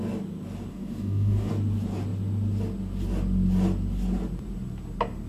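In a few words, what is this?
machinery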